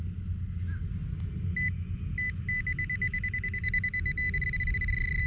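Nokta AccuPoint pinpointer beeping, starting about one and a half seconds in with a few separate beeps that quickly speed up and run together into a steady high tone near the end: the probe is right on a metal target in the dug hole.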